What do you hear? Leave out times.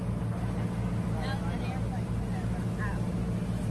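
Boat's engine running at a steady drone under way.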